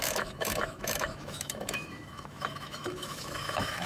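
Light clicks and knocks from hands working the CVT drive belt off a spread secondary clutch. The clicks come quickly in the first second and more sparsely after.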